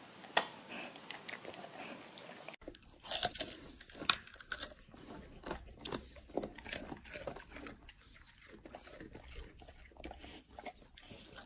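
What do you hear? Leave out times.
Golden retrievers chewing and crunching raw vegetables, with many short crisp crunches as they bite into a sweet potato, sugarcane and romanesco broccoli.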